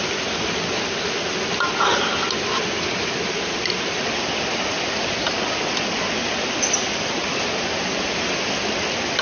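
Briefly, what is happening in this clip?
A metal spoon clinking against a steel pot and a glass bowl, half a dozen sharp clinks spread through the first two-thirds, over the steady rush of a stream.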